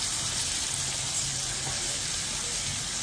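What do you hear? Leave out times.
Chili flakes and chili paste sizzling steadily in hot oil in a wok.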